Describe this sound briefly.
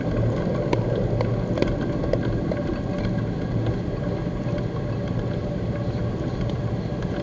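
1/8-scale live-steam locomotive.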